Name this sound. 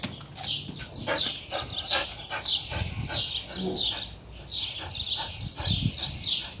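dog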